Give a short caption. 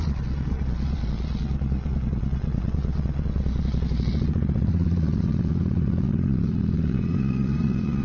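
Motorcycle engines under way, the engine note climbing slowly.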